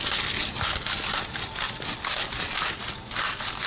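Wet shrimp frying in butter in a hot pan, with irregular crackles and pops.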